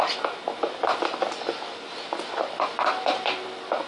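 Irregular wet, sticky clicks and squelches of homemade glue slime being mixed by hand as it starts to set.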